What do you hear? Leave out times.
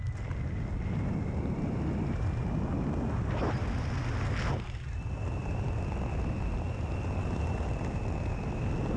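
Wind buffeting the microphone of a camera worn by a skydiver flying under an open parachute canopy: a loud, steady low rumble with a thin whistle that wavers slightly in pitch, and a few short louder rushes.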